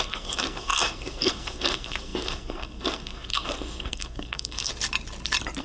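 A person chewing potato chips: a run of irregular crunches, with one sharper crunch about three and a half seconds in.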